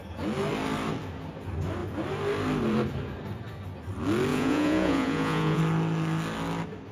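Grave Digger monster truck's supercharged V8 engine revving hard in surges, its pitch climbing and falling about three times in the first half, then held at high revs for a couple of seconds before dropping back.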